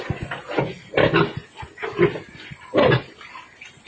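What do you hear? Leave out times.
Pigs grunting.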